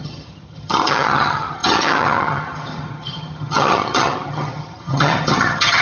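A squash ball being struck by rackets and smacking off the court walls during a rally, each hit a sharp crack that echoes around the hall. Three loud cracks come about a second apart, then a quicker patter of smaller knocks near the end.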